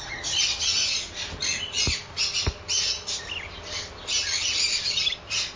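Budgerigars chattering and squawking in repeated shrill bursts, with two light knocks about half a second apart near the middle.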